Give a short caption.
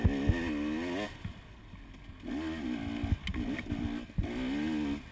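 Off-road motorcycle engine revving up and down constantly as it is ridden hard along a rough trail.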